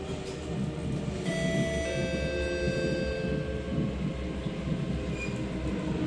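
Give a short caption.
SMRT C751B metro train running on elevated track, heard inside the car: a steady rumble of wheels on rail with electric whine tones from the traction equipment.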